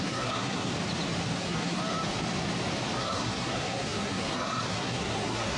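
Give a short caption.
Steady outdoor background noise by a river.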